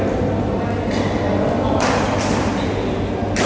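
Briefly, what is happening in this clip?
Badminton rackets striking a shuttlecock in a large sports hall.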